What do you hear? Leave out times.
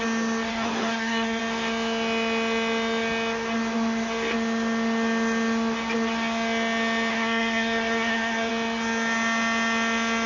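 Spindle motor of a homemade CNC router running with a steady pitched hum while its engraving bit mills a block of carving wax. Some of the higher tones come and go as the machine works.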